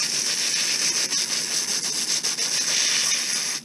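Garden hose spray nozzle blasting a jet of water into a cleaned blue crab held in the hand, washing out its guts: a steady hiss of spray that cuts off suddenly near the end.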